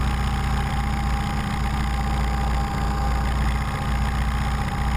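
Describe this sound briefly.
Align T-Rex 550E electric RC helicopter heard through its onboard camera in flight: a steady whine and buzz from the brushless motor, gears and rotors, holding a constant pitch.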